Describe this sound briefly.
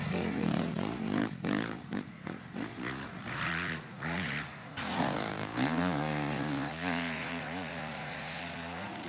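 Enduro motorcycle engines revving hard, their pitch repeatedly climbing and dropping as riders accelerate and shift through the course. The sound changes abruptly a few times from one bike to another.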